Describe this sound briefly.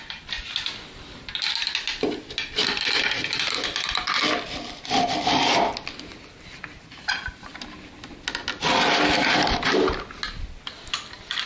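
A plywood strip scraping and rubbing against an aluminium bar clamp's bar as it is forced into the tight channel, in irregular bursts.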